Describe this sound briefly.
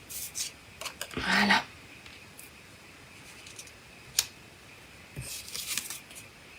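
Paper being handled: a strip of patterned paper laid onto a cardstock strip and pressed down by hand.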